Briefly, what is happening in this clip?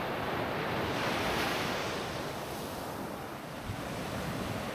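Sea waves breaking and washing up a sandy beach.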